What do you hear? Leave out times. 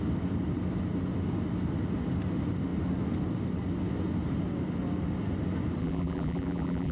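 Steady in-cabin drone of an Airbus A319-112 on approach with flaps extended: its CFM56 engines and the airflow over the wing, with a low hum running through it.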